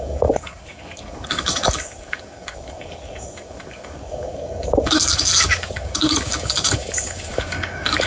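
Nigerian Dwarf doe nosing and licking her newborn kid, with crackly rustling of the straw and wood-shavings bedding. A couple of short, low goat bleats come about four and a half seconds in and again a second later.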